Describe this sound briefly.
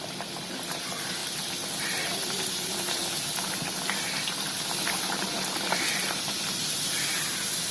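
A poori deep-frying in hot oil in a kadai.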